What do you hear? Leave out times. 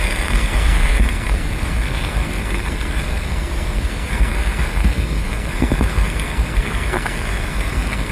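Wind buffeting the microphone of a parasailer's harness-mounted camera high in the air: a low rumble that rises and falls with the gusts.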